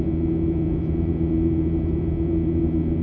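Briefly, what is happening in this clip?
Cabin noise inside a Boeing 737-800 from its CFM56-7B engines: a loud, steady drone with a strong low hum that wavers slightly in strength and a thin steady whine above it.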